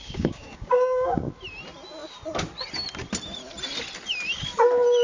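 Hunting hounds howling: a short howl about a second in, then a longer, steady, held howl about four and a half seconds in. Songbirds sing lightly in the background.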